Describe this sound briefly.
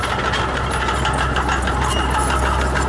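Heavy construction machine's diesel engine running loud and steady.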